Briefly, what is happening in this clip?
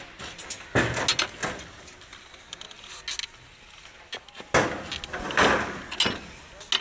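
Steel rebar being bent by hand around a pin on a steel bending plate with a pipe lever.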